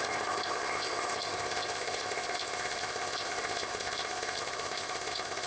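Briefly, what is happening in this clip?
Jensen 25GR toy live-steam engine running under steam and driving a line shaft of belt-driven miniature machines: a steady mechanical whir with a high steam hiss.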